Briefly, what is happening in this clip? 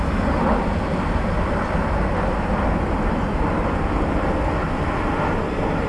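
Boeing 737-800 jet engines running with a steady rumble as the airliner comes in on final approach and lands.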